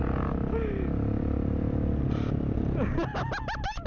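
Supermoto motorcycle engine running under way, mixed with steady wind rush on a helmet-mounted microphone. Near the end comes a short burst of quickly rising and falling pitched sounds.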